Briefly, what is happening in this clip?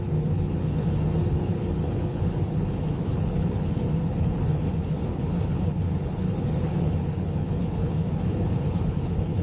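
Steady cabin noise inside an Airbus A319 airliner in flight, heard from a window seat over the wing: an even rush of airflow and jet-engine drone, heaviest in the low end, with a faint steady tone that fades in and out.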